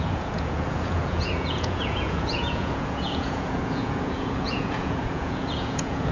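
Small birds chirping repeatedly, short high chirps scattered throughout, over a steady low outdoor rumble of street ambience.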